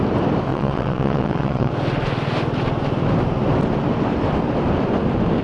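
Wind rushing over the microphone on a Royal Enfield Bullet motorcycle cruising at about 50–60 km/h, with the single-cylinder engine running steadily underneath.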